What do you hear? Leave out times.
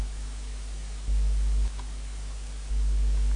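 Low, steady electrical hum that steps up louder for stretches and drops back down.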